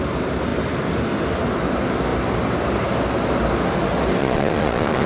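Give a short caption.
BDZ class 44 electric locomotive 44 126 pulling out of the station at the head of a passenger train, a steady low rumble of wheels and running gear that grows gradually louder as it draws closer.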